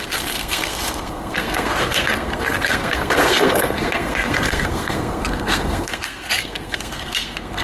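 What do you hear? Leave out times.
Handling of cardboard and plastic packaging as new spark plugs are unpacked: crinkling, rustling and a run of irregular sharp clicks and light taps.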